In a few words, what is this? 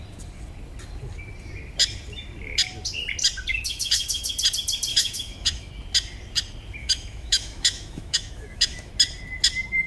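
prairie dog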